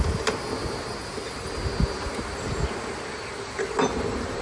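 Honey bees buzzing at the open hive, a faint steady hum. Wooden hive frames click and knock as they are pried and shifted in the box: two light clicks at the start and a sharper knock about four seconds in.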